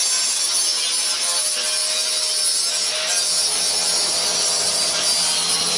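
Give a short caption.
Handheld angle grinder grinding rust off a metal bus tailgate: a loud, steady grinding whine whose pitch dips now and then as it bites.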